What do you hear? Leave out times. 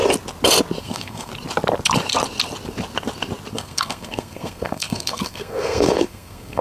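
A person eating a bowl of rice noodle soup: loud slurps of noodles and sips of broth from a spoon, with chewing full of small clicks in between.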